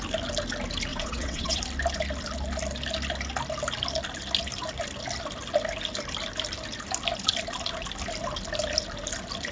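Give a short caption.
Aquarium water trickling and bubbling steadily, with many small bubble pops over a steady hum.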